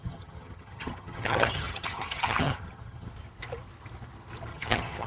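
A hooked bass splashing and thrashing at the surface as it is swept into a landing net, in two bursts: about one and a half seconds in and again near the end. A steady low rumble runs underneath.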